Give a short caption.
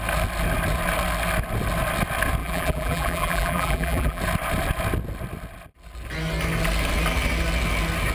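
Wind rushing over a handlebar-mounted camera's microphone, with tyre rumble, as a road bike descends a road at speed.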